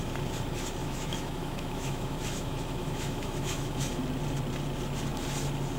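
Ink-loaded water brush dragging across the coarse side of Japanese rice paper in a series of short strokes, about one every half second, over a steady low hum.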